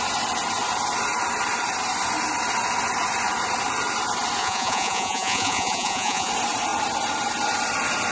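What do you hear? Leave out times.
Small handheld hair dryer running steadily.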